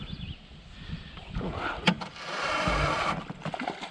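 A hooked smallmouth bass splashing and thrashing at the water's surface beside a raft. A sharp knock comes about halfway, then a splash lasting about a second.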